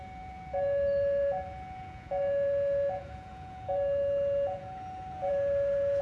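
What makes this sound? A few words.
level crossing alarm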